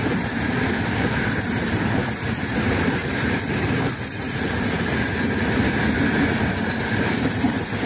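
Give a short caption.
A freight train with a 3ES5K 'Ermak' electric locomotive passing at speed.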